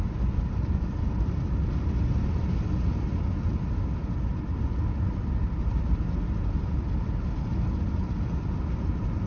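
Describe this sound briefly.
Steady low rumble of a car's tyres and engine heard from inside the cabin while driving at road speed.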